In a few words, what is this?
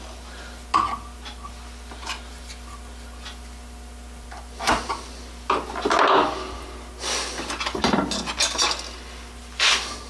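metal parts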